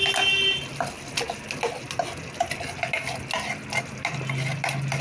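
Metal spoon scraping and knocking against a steel mixer-grinder jar as thick ground masala paste is scooped out into a pressure cooker: a string of sharp, irregular clicks and scrapes, with a brief metallic ring near the start.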